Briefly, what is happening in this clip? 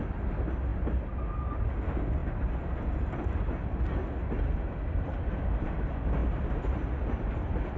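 Pan Am Railways freight train: a steady, heavy low rumble.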